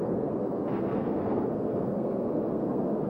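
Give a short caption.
Battle sounds of gunfire and artillery: a few sharp bangs.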